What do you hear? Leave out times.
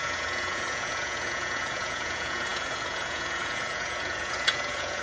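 Electric mixer motor running steadily, beating butter, sugar and eggs into pound cake batter, with a few sharp clicks.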